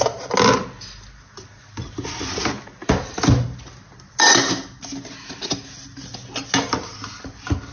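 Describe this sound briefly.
Hands unpacking a cardboard gift box: a stainless-steel kettle and a pink bottle handled and lifted out, with card and plastic packaging rubbing and rustling and irregular light knocks and clinks.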